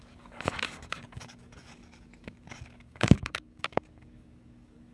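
Fingers rubbing and tapping against a phone as it is handled, then a loud knock a little over three seconds in as the phone is set down on the bench, followed by a couple of small clicks.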